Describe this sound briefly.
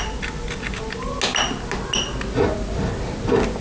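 FlySky GT3C radio transmitter's rotary dial and push buttons being clicked repeatedly while stepping through its menus, many presses answered by a short high beep from the transmitter's buzzer, showing that the repaired enter button and dial register.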